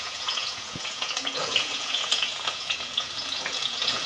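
Chopped onions sizzling in hot oil in a metal pot: a steady crackling fry with a few faint clicks.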